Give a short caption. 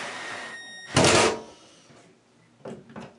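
Cordless drill driving screws into a plastic ceiling electrical box.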